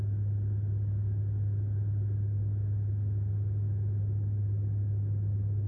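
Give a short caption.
Airliner cabin noise: a loud, steady low drone with an even rumble beneath it.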